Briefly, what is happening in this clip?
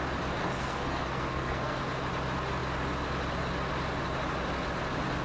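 Scania V8 truck engine with open exhaust pipes running steadily at low revs inside a tunnel.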